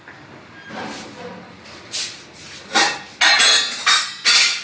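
A run of sharp knocks and clinks from small glass spice bowls being handled on a marble counter, starting about halfway through and bunching up near the end.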